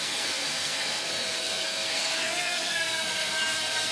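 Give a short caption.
Blade Nano QX micro quadcopter in flight, its motors and small propellers making a steady high-pitched whine.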